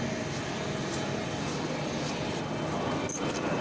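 Steady mechanical noise of factory machinery running, an even hum and hiss that does not let up.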